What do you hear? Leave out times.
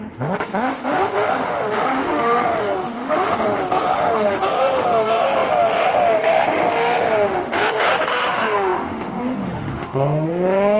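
Performance car engines revving hard as cars pull away one after another, the pitch climbing and dropping again and again.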